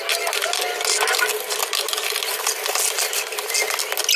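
Metallic gold gift-wrapping paper being torn and crinkled open by hand: faint, dense crackling and rustling.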